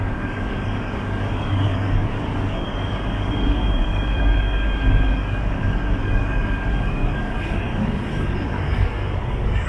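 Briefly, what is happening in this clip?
KTM Class 92 electric multiple unit running, with a steady low rumble throughout.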